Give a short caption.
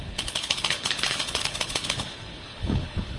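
Paintball marker firing.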